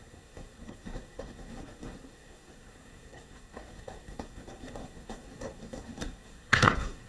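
Stiff brush scrubbing leftover paint stripper and paint off a die-cast metal model car body: a run of short, irregular scratching strokes, with one short, louder scrape near the end.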